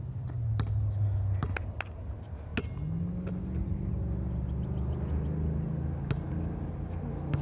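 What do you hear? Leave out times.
Scattered sharp knocks of a basketball bouncing on an outdoor court, over a steady low droning hum that slowly rises and falls in pitch.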